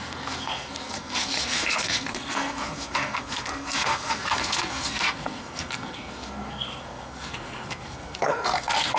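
Two dogs play-wrestling, growling and grunting in short rough bursts: one spell from about one to five seconds in, and a louder one near the end.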